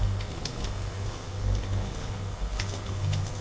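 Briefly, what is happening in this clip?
Irregular clicking of a computer keyboard and mouse, over a steady low hum.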